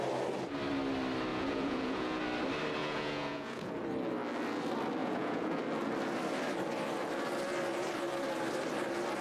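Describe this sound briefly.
A pack of NASCAR Cup stock cars' V8 engines running at race speed through a road course's curves. Several engines overlap and rise and fall in pitch as the cars lift, shift and pass.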